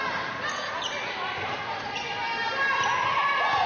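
Game sound in a gym during a women's basketball game: players' and fans' voices calling out over a ball bouncing on the hardwood floor. Short high squeaks come about a second in.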